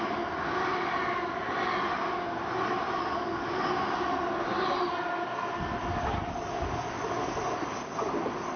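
GWR Hitachi Intercity Express trains. First there is a steady, multi-toned hum from the train beside the platform. From about five and a half seconds in, another train approaches, bringing a low rumble, a rising hiss of rail noise and a thin, high wheel squeal. The sound changes abruptly shortly before the end.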